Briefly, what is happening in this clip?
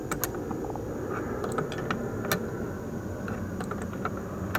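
Irregular light metallic clicks of a wrench and nut being turned by hand along a threaded rod axle, over a steady low hum.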